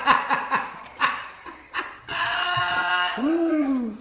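Men laughing hard: choppy bursts of laughter, then about halfway through a long, high-pitched laugh held on one pitch that falls away near the end.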